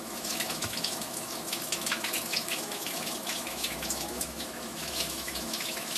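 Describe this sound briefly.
Water running steadily from an outdoor tap and splashing into a basin below, with hands rinsing a small dish in the stream.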